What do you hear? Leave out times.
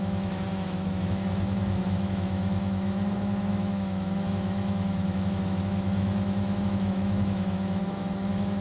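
Blade 350 QX quadcopter's brushless motors and propellers whining steadily in flight, heard from the camera on board; the pitch wavers slowly up and down as the motors change speed.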